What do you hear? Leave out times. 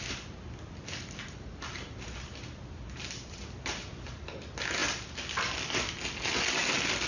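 Plastic Ziploc bag crinkling and rustling as it is handled and slime is pushed down into it by hand.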